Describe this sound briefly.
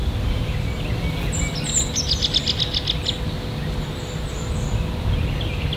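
Wild songbirds calling: scattered short chirps and whistles.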